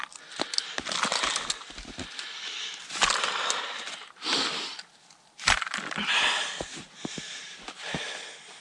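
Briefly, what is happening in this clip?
Snow crunching and clothing rustling as a person in gloves and a heavy jacket shifts and climbs about in a deep trench of packed snow, in irregular bursts with short crackles.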